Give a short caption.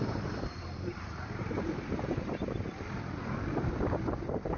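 Wind buffeting the microphone over the running noise of a moving motorcycle, gusting unevenly.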